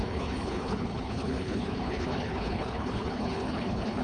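Loud, steady din of a busy warehouse store's checkout area: a dense, rumbling background noise with no single clear event.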